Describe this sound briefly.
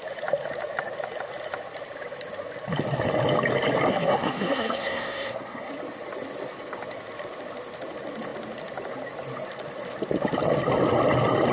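Scuba diver breathing through a regulator underwater.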